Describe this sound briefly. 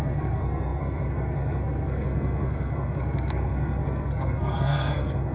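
Steady low rumble inside the carriage of a diesel express train idling at a station.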